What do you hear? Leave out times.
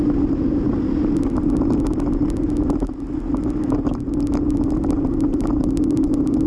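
Bicycle riding on pavement: steady wind rush and tyre rumble on the microphone, with a continuous hum and a fast, irregular stream of light clicks and rattles.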